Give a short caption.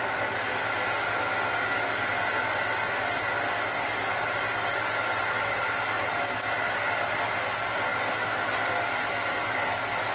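Metal lathe running while a carbide-insert parting-off tool cuts through a spinning metal bar: a steady machine drone with thin high ringing tones from the cut, one sliding slowly down early on and another stopping suddenly later.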